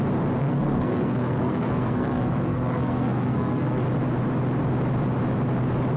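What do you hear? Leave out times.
Car engine and road noise heard from inside the cabin while cruising on a motorway: a steady low engine hum under an even rush of tyre and wind noise.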